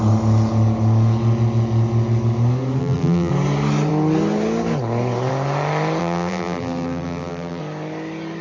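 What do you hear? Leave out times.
Diesel drag truck accelerating hard down the strip. After a pulsing low note.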